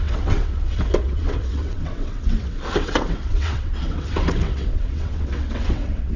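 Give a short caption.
Clatter of objects being handled: framed pictures, boards and boxes knocking and scraping as they are flipped through, lifted and set down.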